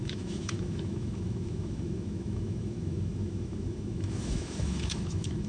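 A steady low background hum throughout. Faint light clicks about half a second in and a few sharper clicks near the end come from handling the small die-cast toy truck.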